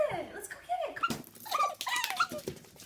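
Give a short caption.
A small dog whining and yelping in short, rising and falling calls while being coaxed to do a trick for a treat, with a person's voice mixed in.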